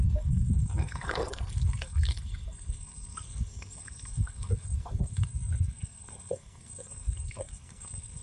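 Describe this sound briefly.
Wooden canoe on the water, with low, uneven knocks and water slapping against the hull.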